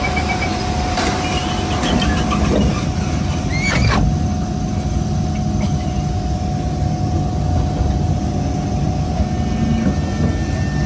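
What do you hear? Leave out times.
A Kawasaki C151 MRT train standing at a station platform.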